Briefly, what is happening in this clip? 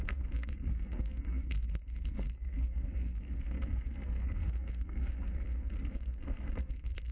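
Cyclocross bike riding at race speed, heard through a bike-mounted action camera: a loud, steady low rumble of wind and rolling vibration with scattered knocks and rattles.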